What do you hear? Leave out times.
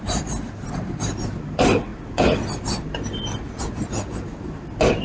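Marker pen scratching on a whiteboard in short strokes as a word is written.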